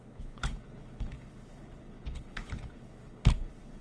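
A few scattered keystrokes on a computer keyboard as a line of code is edited, the loudest about three and a half seconds in.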